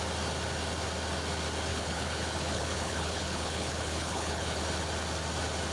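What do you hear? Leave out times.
Cessna 172's piston engine and propeller running steadily in flight, heard from inside the cabin: a loud, deep, unbroken drone with an even hiss over it.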